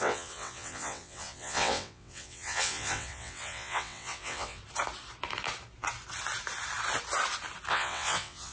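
Cardboard sock jig being slid out of a cotton sock and the sock handled: irregular scraping and rustling of cardboard against fabric, with a few sharper scrapes.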